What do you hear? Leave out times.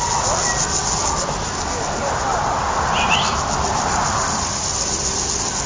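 A chorus of crickets singing steadily in a high, fine pulsing trill.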